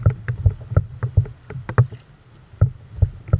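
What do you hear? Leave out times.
A kayak under way on the water.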